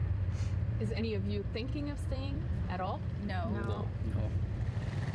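Speech: a short question and a quick 'No!' in reply, over a steady low hum.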